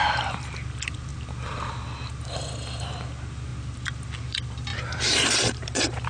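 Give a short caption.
A person slurping and chewing jjajangmyeon (noodles in black bean sauce) close to the microphone.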